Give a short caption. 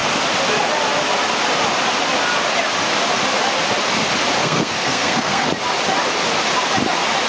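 Wide waterfall pouring over a low wall into shallow running water, a steady, loud rush with no pause.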